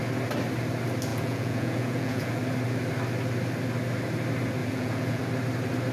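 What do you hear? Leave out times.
A steady machine hum, like a motor or fan running.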